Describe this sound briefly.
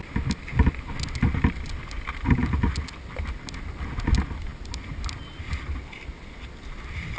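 Mountain bike rolling over a gravel path, heard through an action camera's microphone: a low, uneven rumble from wind buffeting and tyres on gravel, with scattered clicks and knocks from stones and the bike rattling.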